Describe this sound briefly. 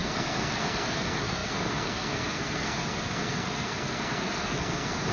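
Tamda Ghumar waterfall plunging over a cliff: a loud, steady roar of falling water with a deep rumble that swells and fades.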